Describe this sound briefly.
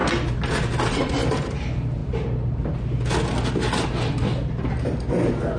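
Dishes and cutlery clinking and knocking.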